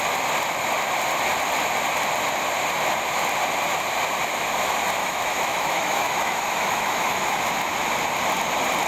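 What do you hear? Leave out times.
Steady, loud roar of a waterfall in high water, close to the microphone, unbroken throughout.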